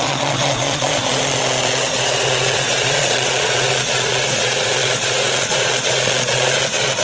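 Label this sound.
tractor engine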